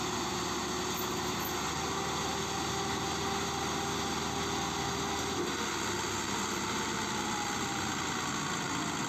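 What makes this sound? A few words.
tractor engine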